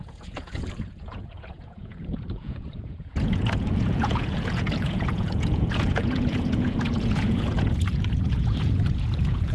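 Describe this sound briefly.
Canoe being paddled on open estuary water.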